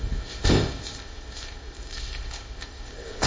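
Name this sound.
car door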